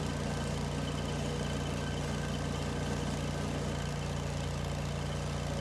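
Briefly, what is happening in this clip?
Engine of an old Vermeer stump grinder running steadily.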